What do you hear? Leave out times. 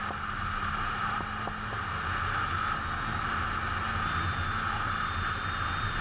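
Suzuki sport motorcycle riding at speed: a steady engine drone under heavy wind rush on the camera.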